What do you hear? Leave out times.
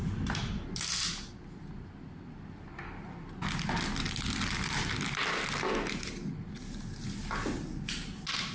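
Handling noise from a plastic wireless bullet security camera and its cables.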